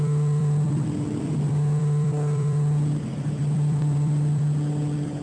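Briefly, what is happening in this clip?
Propeller airplane's engines and propellers droning steadily, heard inside the cabin in flight, a loud low hum with a few steady overtones.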